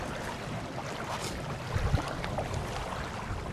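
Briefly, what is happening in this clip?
Outdoor wind and small waves lapping on a gravel lakeshore: a steady, even rush with a few faint clicks.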